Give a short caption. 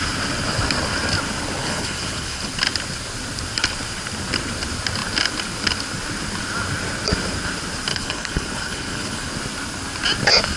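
Dog sled moving over packed snow: a steady hiss of the runners sliding.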